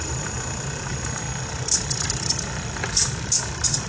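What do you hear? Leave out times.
Radio-controlled Siku Control model truck pulling a lowboy trailer.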